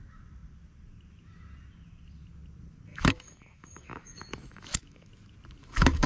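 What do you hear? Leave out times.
A bass being handled on a plastic fish measuring board in a kayak.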